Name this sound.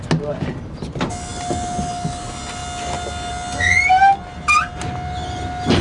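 tail lift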